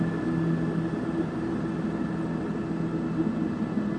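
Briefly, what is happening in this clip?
Tour helicopter in flight: a steady rumble of rotor and engine, with a faint steady high tone above it.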